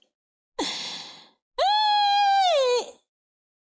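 A woman laughing hard: a breathy gasp about a second in, then a long high-pitched squeal held for about a second that drops in pitch as it ends.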